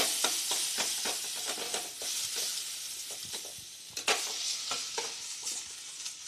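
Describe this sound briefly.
Mashed potatoes and peas frying in a little oil in a steel kadhai, sizzling, while a steel spoon mashes and stirs them with repeated clinks and scrapes against the pan.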